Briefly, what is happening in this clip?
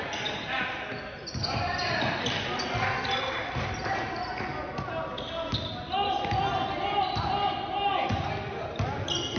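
Basketball dribbled and bouncing on a hardwood gym floor during a game, with players and spectators calling out in the echoing hall.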